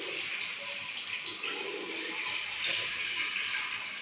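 Steady hiss of running water in a small tiled bathroom, with a few light clicks as small plastic fill-valve parts are handled.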